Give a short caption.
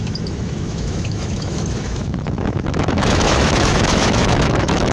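Wind buffeting the microphone over the steady rumble of a vehicle driving on an unpaved dirt road.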